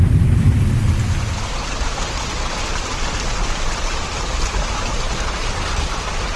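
Small rock waterfall spilling into a koi pond: a steady rush of splashing water that cuts off abruptly near the end.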